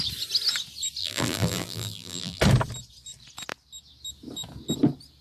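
A car door on a VW Golf 4 slams shut about two and a half seconds in. It is followed by a row of short, high beeps, about three a second for roughly two seconds, from the newly fitted parking sensor's buzzer, and a small knock. Birds chirp at the start.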